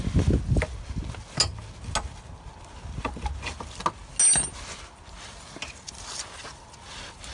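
Metal parts being handled as a rear brake caliper is worked free of its handbrake cable: scattered clicks and knocks, with one sharp metallic clink about four and a half seconds in, the loudest sound.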